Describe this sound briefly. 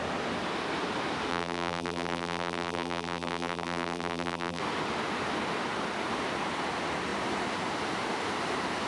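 Steady rushing of flowing water, a swollen river or stream running fast after heavy rain.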